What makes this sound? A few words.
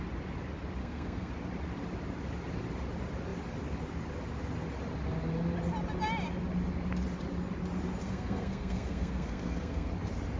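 traffic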